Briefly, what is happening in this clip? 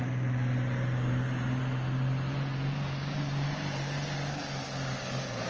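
Heavy super stock pulling tractor's diesel engine running hard under load, black smoke pouring out, with a steady deep engine note.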